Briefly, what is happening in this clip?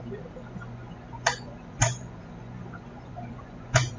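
Computer mouse clicking.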